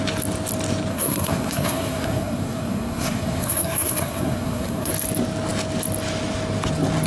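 Small metal charms and rings hanging from a handmade junk journal's tags clinking and tinkling in short clusters as fingers handle them, with a faint steady hum underneath.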